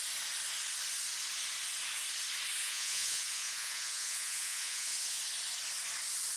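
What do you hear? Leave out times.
Steam blasting from the cylinder drain cocks of a BR Standard Class 4MT 2-6-4 tank locomotive.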